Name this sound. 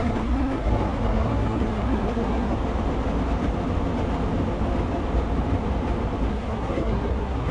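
jet engine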